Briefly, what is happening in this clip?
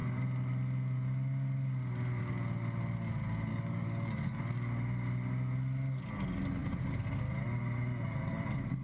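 Stand-up jet ski's engine running hard under way, with spray and water rushing past the hull; its pitch dips briefly a few times as the throttle eases and comes back.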